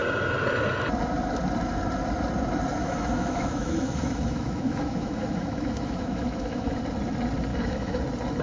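Steady underwater noise with a low mechanical hum, like a distant boat engine carried through the water.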